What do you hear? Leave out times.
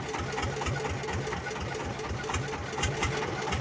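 The small fishing boat's engine idling steadily with a fast, even chugging beat.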